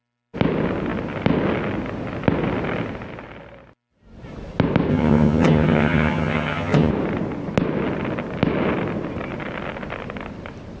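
Fireworks bursting: a string of sharp bangs over continuous crackling, with a short break about four seconds in.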